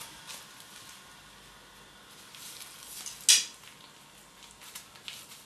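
Burmese kittens playing with a wand toy on a tiled floor: scattered light taps and scuffs of paws and toy. One sharp click a little past three seconds in is the loudest sound.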